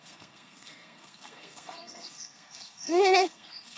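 A sheep bleating once, about three seconds in: a loud, wavering baa lasting about half a second.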